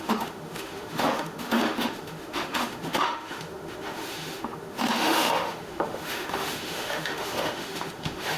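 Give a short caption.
A cardboard shipping box being handled and opened on a table.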